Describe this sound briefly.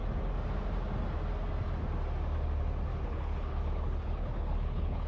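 MTZ tractor's diesel engine running steadily, heard from inside the cab as it drives across a field.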